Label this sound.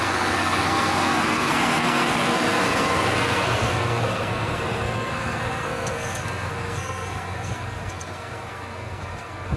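tractor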